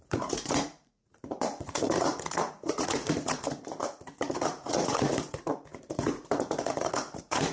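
Plastic sport-stacking cups being stacked up and down fast on a stacking mat: a rapid, continuous clatter of cups clicking and sliding together, with a brief pause about half a second in.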